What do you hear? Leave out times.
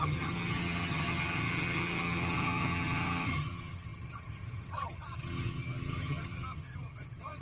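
Polaris RZR side-by-side engine revved in about seven bursts, each rising and falling in pitch.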